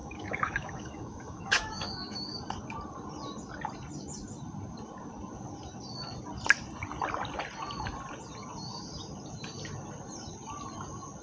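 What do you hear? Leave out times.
Water dripping and splashing lightly around a stand-up paddleboard as the paddle dips, with a bird chirping repeatedly in short high notes.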